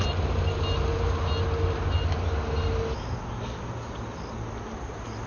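Insects chirping in short repeated bursts over a low rumble; about three seconds in, the rumble cuts off suddenly and a steady high-pitched insect drone takes over.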